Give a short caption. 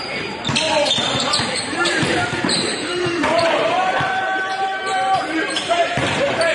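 A basketball dribbled on a hardwood court, with players' voices, echoing in a large gym.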